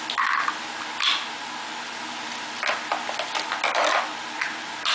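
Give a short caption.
Wicker basket creaking and clicking as a toddler grips, lifts and tips it: scattered short clicks and light knocks, with a couple of brief rustling scrapes.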